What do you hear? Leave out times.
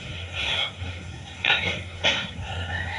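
A few sharp metallic clinks and knocks.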